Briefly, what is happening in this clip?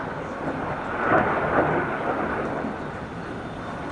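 Jet noise from the JF-17 Thunder's single Klimov RD-93 afterburning turbofan as the fighter flies display manoeuvres.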